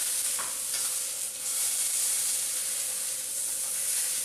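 Stuffed pork fillets sizzling steadily in a hot frying pan as they are seared to seal them before going into the oven, with a few light clicks.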